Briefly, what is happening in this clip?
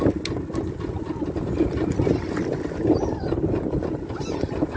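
Motorboat engine running steadily under way, with wind and water rushing past the hull.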